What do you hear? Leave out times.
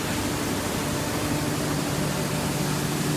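Wood-chip hammer mill crusher and its blower running on electric motors: a loud, steady rushing of air and sawdust over a low hum, swelling louder for a moment several times.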